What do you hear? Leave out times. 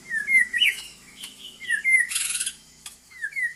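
White-rumped shama (murai batu) calling in bursts of quick sharp chirps and harsh squawks, with short pauses between runs. It is the female's lure call, used to bring a male into breeding condition.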